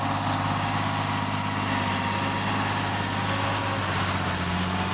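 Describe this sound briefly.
John Deere tractor's diesel engine running steadily.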